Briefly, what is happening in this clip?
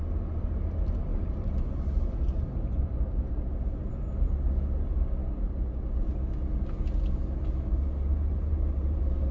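A car driving on a road, heard from inside the cabin: a steady low rumble of engine and tyres.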